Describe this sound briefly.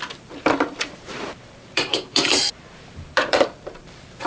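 Clicks and knocks of a plastic film reel being handled and fitted onto a Sankyo Sound-500 Super 8 projector.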